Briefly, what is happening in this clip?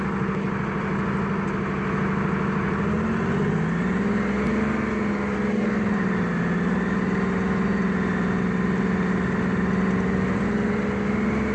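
M106 mortar carrier's engine running as the tracked vehicle drives.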